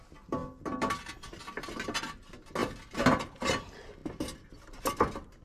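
A roof verge tile knocking and clinking while it is worked into place on the roof edge: a run of irregular hard clicks and knocks, the loudest about halfway through and again near the end.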